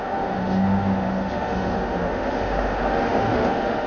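Steady low rumbling background noise, with a faint level hum that stops about two seconds in.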